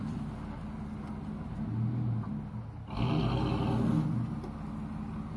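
Ford F-150 pickup truck engine running under throttle as the truck drives through mud, with a louder surge of revving about two and a half seconds in.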